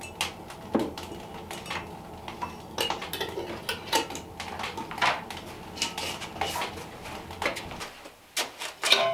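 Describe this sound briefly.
Metal pots, pans and utensils clattering and clinking during kitchen work, with a steady low hum underneath.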